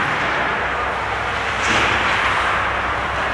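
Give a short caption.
Ice hockey rink sounds close to the net: skates swishing and scraping on the ice several times over steady rink noise.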